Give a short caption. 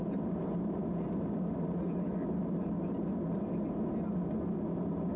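Airbus A319's jet engines running at low taxi power, heard inside the passenger cabin as a steady drone with a faint, even whine.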